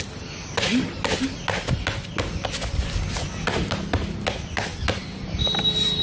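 Footsteps of leather loafers on a dirt path covered in dry leaves: about a dozen sharp, evenly paced steps, roughly three a second, that stop about a second before the end.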